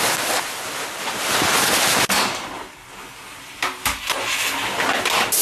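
Rustling with a sharp click, then a few clicks and a knock as a sliding glass shower door is pulled shut about four and a half seconds in, after which the shower runs with a steady hiss of spray.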